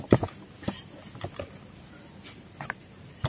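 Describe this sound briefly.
Wooden rolling pin rolling out maida dough on a round wooden board, with many light, irregular clicks and knocks of the pin against the board.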